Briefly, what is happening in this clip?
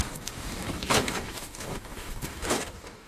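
Footsteps crunching in deep snow and the scrape and crunch of a small tracked snowmobile being hauled and shoved through the snow by hand, coming in irregular strokes.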